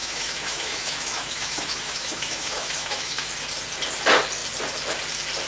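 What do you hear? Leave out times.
Sea bass fillets sizzling in oil in a nonstick frying pan.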